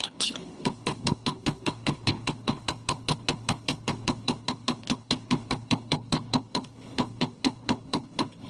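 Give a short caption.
Cordless DeWalt power tools fastening into a steel fence post bracket.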